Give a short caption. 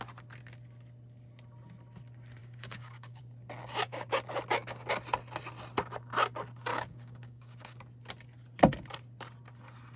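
Paper and card stock being handled and cut: bursts of rustling and scraping.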